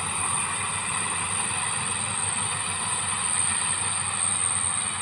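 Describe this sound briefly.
Small tracked rice combine harvester running steadily, its engine hum and threshing clatter keeping an even, unbroken level.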